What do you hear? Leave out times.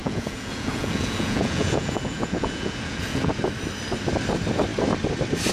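Amtrak passenger train, a GE P42DC diesel locomotive and its coaches, passing over a steel truss bridge: a steady engine and wheel rumble with many rapid clicks and clatters of wheels over the rails.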